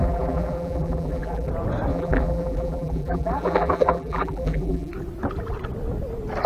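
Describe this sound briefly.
Wind on the microphone and water around a kayak.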